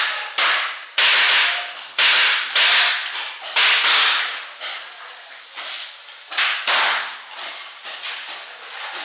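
Paintball fire: a rapid, irregular series of sharp cracks and smacks, loudest and most frequent in the first half and fainter toward the end, ringing inside a small wooden building.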